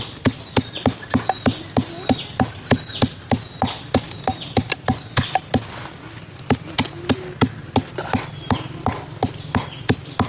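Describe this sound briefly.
Wooden pestle pounding coarse salt and fresh red chilies in a wooden mortar.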